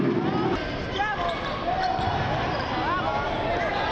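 Basketball game sounds in a gym: sneakers squeaking on the hardwood court again and again, with a ball bouncing, over steady crowd chatter.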